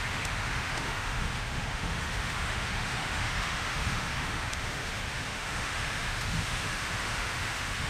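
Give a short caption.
Riverside Geyser erupting: a steady rushing hiss of water jetting out and falling back, with a low rumble underneath.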